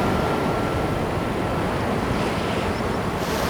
Jimowzod, Koto island - On the road
On the coast, Traffic Sound, Sound of the waves
Zoom H2n MS +XY
Lanyu Township, Taitung County, Taiwan